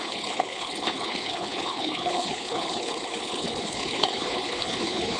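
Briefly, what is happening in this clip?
Steady road and wind noise picked up by a camera mounted on a moving bicycle, with a few sharp clicks and rattles as the bike rolls over the road surface.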